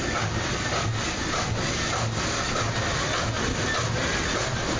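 Southern Pacific #2472, a 1921 Baldwin 4-6-2 Pacific steam locomotive, working slowly with a steady chuff of exhaust beats, a little under two a second.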